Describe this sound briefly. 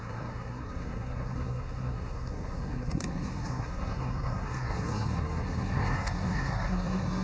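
Kubota B7100 HST compact tractor's small three-cylinder diesel running steadily.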